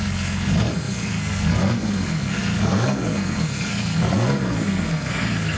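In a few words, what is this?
diesel engine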